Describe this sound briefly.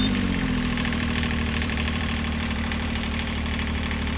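Inboard marine engine running with the engine-bay hatch open. It idles steadily.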